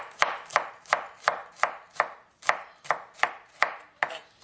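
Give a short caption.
A santoku-style kitchen knife chopping peeled garlic cloves on a wooden cutting board.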